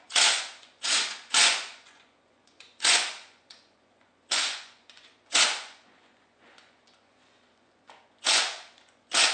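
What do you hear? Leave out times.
Cordless impact driver hammering bolts down on a diaphragm pump's head, in a dozen or so short bursts; the later bursts are briefer and further apart as the bolts seat.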